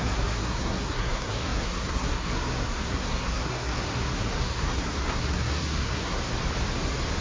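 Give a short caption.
Mountain stream running full after heavy rain, a steady rushing wash of water.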